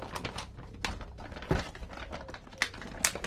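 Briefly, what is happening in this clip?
Crinkling and rustling of a foil-backed plastic zip-lock pouch being handled, with many irregular sharp crackles as soft plastic lures are put back inside it.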